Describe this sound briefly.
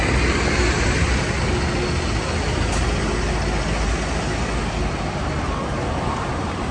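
Steady road traffic.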